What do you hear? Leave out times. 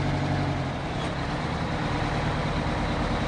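Detroit Diesel-powered trucks running as they pull away, loud and continuous.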